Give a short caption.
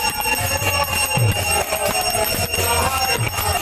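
Continuous loud clanging of arati bells and cymbals during a sandhya arati kirtan.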